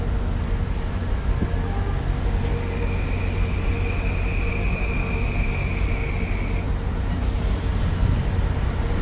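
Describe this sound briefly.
Metro-North electric train idling at the platform, its rooftop equipment running with a steady low hum and drone.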